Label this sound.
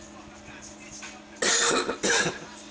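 cough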